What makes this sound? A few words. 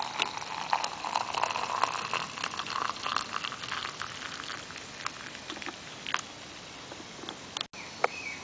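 pouring water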